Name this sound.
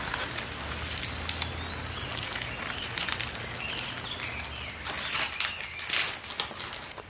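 rain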